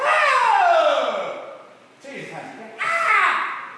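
A man's voice sliding steadily down in pitch over about a second and a half, then a shorter vocal rise and fall about three seconds in, in the manner of a voice-training glide.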